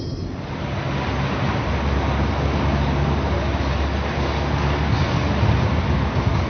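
Steady road noise of a moving vehicle: a low rumble under an even hiss, rising slightly about half a second in.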